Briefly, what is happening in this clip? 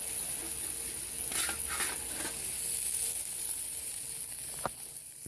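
Beef hamburger patties sizzling steadily over hot charcoal on a grill grate, cooked nearly through.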